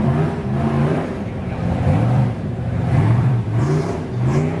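Off-road rock buggy's engine revving in repeated surges under load as it climbs a steep dirt hill. The pitch rises and falls about once a second.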